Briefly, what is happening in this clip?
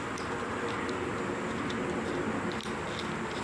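Small, sharp metallic clicks and taps from handling a bicycle brake cable at the brake lever, scattered irregularly over a steady low hum.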